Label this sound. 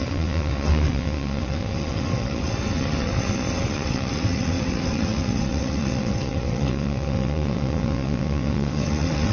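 band saw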